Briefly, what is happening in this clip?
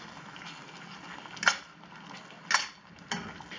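A spoon stirring paneer into thick masala gravy in a hot pan, with irregular scrapes and a few sharp knocks of the spoon against the pan.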